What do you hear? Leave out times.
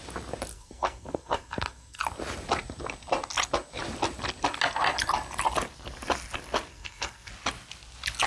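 Close-miked eating sounds: a person biting and chewing food, with many short, irregular clicks and crunches coming in flurries with brief lulls.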